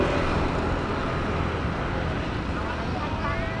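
Steady street traffic noise from passing vehicles, a continuous roar with a deep low rumble that is a little louder at the start.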